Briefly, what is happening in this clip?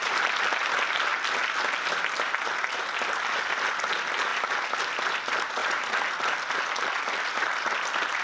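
Audience applauding steadily after the talk ends.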